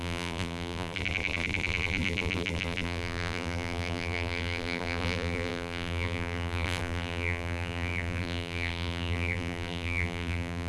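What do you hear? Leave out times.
Animal calls.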